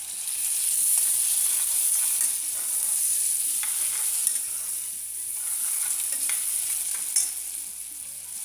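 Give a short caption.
Chopped tomato, onion and bacon frying in hot fat in a pan, sizzling steadily.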